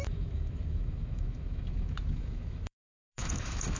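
A steady low rumble with a brief rising call at the start cuts off abruptly about three seconds in. After a short silence, a louder rushing noise of wind on the microphone and surf begins near the end.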